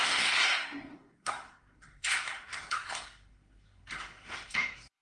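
A cordless DeWalt power tool runs loudly and cuts off about half a second in. Several short clatters and knocks of tools and metal parts being handled follow.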